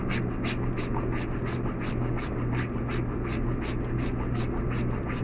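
A bar of soap being grated on a metal hand grater: faint, even rasping strokes, about three to four a second.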